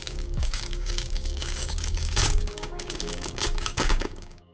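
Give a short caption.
Crinkling and rustling of a foil booster pack wrapper being handled and pulled open.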